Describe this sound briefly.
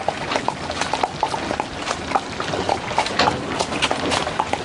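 Hooves of a pair of Hucul horses clip-clopping on a wet asphalt road as they pull a wooden wagon.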